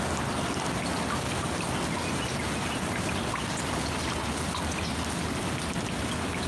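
Steady faint trickle of running water, with small scattered drips ticking irregularly over it.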